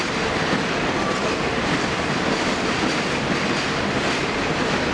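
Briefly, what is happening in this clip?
Vintage New York City subway train rolling steadily past on the track beside the platform: continuous wheel-on-rail noise at an even level.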